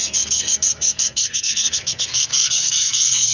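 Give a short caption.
A flock of budgerigars chattering and warbling, many birds at once in a dense, continuous high-pitched twitter.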